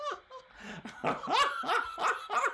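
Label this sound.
laughter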